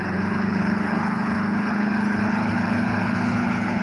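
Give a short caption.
A coach bus's diesel engine running as the bus drives up toward the listener and draws close, growing steadily louder.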